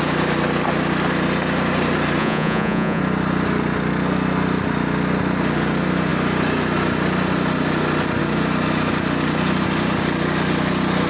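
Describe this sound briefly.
A 1993 Sears Craftsman lawn tractor's 14 HP Kohler OHV engine running steadily as the tractor is driven over ice and frozen hail.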